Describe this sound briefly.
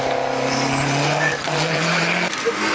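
Lancia Delta Integrale rally car's turbocharged four-cylinder engine running hard on a hillclimb, its note rising and dropping as it accelerates and changes gear. The sound jumps abruptly a few times.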